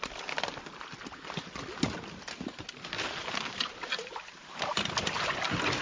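A person wading through shallow creek water among brush: sloshing, splashing steps with scattered cracks and clicks, growing louder about four and a half seconds in.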